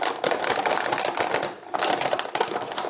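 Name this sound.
packaging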